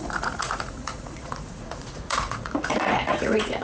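Small plastic toy capsule being handled and pried open by hand: a run of irregular light clicks and taps of hard plastic.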